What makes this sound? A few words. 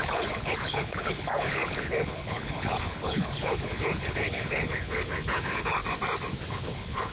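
wolfdog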